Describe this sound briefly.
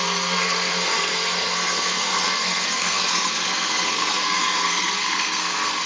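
Electric jigsaw running at full speed and cutting through plywood.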